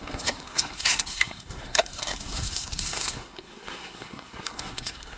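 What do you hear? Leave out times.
Irregular metallic clinking and scraping of climbing gear as it is handled and moves during the climb.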